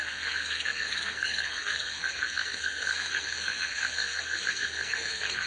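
Tropical forest ambience: a dense, steady chorus of calling insects and frogs, with short chirps repeating over it during the first couple of seconds.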